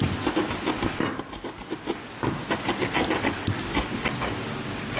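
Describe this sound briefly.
Stone pestle pounding and grinding in a stone mortar (Indonesian ulekan and cobek), crushing fresh spices into a paste: quick, irregular knocks and scrapes.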